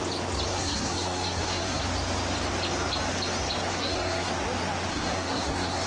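Steady rushing of the River Nile's rapids, with a high chirping call repeated about three times a second over it; the chirping pauses about two-thirds of the way in, then resumes near the end.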